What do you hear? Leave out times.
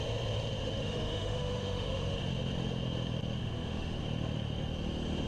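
Dirt bike engine revving up and down as it rides. After a sudden cut, a steady rush of noise over a tractor engine's running: a tractor pulling a row of burning flame-weeder burners.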